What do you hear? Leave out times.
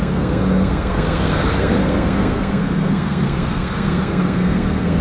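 Motorcycle running on the road, a steady low engine note with road and traffic noise around it.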